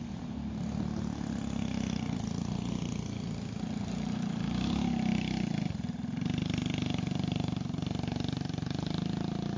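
Go-kart engine running under power as the kart passes close by, loudest in the middle, with a brief dip about six seconds in before it picks up again.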